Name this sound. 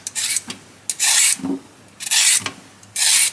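vegetable peeler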